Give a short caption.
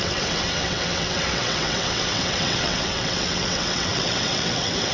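Steady running noise of an ERSA Versaflow selective soldering machine in operation, an even rush of fans and air handling with faint high steady tones over it.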